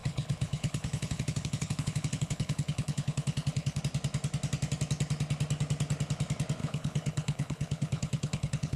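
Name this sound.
tractor engine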